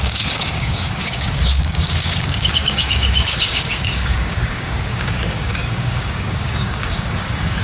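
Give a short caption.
Dry leaves rustling and crackling in irregular clicks over a low rumble, with a few faint bird chirps.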